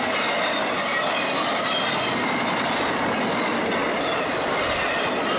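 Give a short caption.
Freight train rolling past at close range: a loud, steady run of wheel clatter over the rails, with a thin, steady wheel squeal above it.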